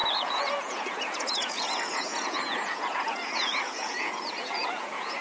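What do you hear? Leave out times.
Many animal calls at once: a dense, faint chatter of short squeaky chirps and quick up-and-down whistles.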